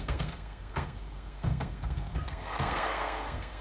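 Computer keyboard being typed on: a run of irregular keystroke clicks, with one louder key strike a little before the middle.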